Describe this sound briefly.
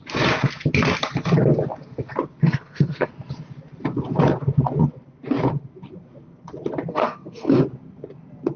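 A cardboard case of sealed hockey card boxes being handled and opened: irregular scrapes, rustles and knocks of cardboard.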